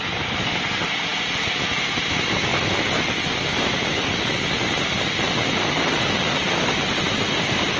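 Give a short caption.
Band sawmill cutting lengthwise through a balsa log, a steady mix of a small stationary diesel engine running and the blade sawing through the wood.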